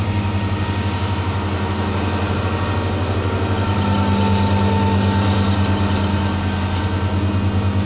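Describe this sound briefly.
Heavy mobile crane's engine running steadily, a low drone, as it hoists a stadium floodlight rack.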